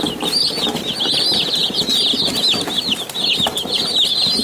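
A box of about 60 Cornish Cross broiler chicks peeping: a dense, continuous chorus of short, high chirps, each dipping in pitch, many overlapping at once.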